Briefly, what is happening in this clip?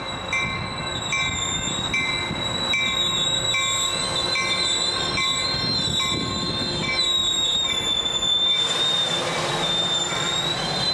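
Coaster commuter train's bilevel cars rolling slowly through a curve with a high, wavering wheel squeal, while a grade-crossing bell rings in a steady rhythm.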